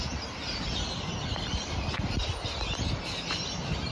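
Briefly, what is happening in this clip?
Birds chirping repeatedly.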